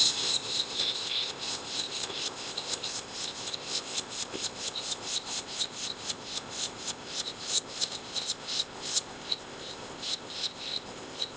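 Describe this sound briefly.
Barn swallow nestlings begging: rapid, high, raspy chittering in irregular bursts with short gaps. It starts abruptly as a parent arrives at the nest to feed them.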